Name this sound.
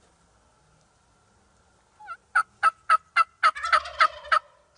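turkey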